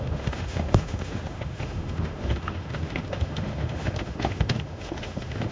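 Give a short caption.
Beef cattle feeding close by.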